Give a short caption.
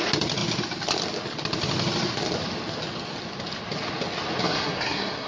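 Heavy gunfire from an urban firefight.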